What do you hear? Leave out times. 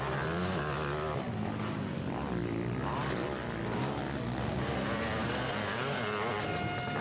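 Sidecar motocross outfits' engines revving and rising and falling in pitch as they race past on a dirt track.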